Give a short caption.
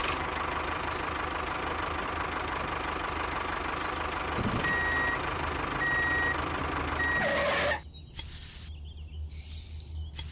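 Truck engine sound running steadily with a short repeated beeping.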